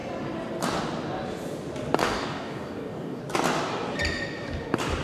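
Badminton rackets hitting a shuttlecock in a rally, faint sharp strikes about every second and a half that ring on in the sports hall, with a brief shoe squeak on the court floor about three and a half seconds in.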